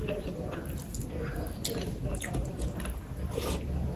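Person chewing a mouthful of rice and curry, heard as faint, scattered wet clicks and smacks.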